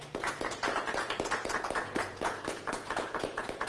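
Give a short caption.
Small audience applauding.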